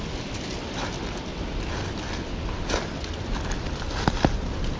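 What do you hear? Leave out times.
Footsteps crunching through dry fallen leaves and twigs.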